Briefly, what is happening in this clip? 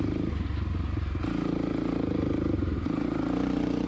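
The single-cylinder four-stroke engine of a 2007 Suzuki RM-Z450 motocross bike runs under race throttle, revving up and down through turns and straights.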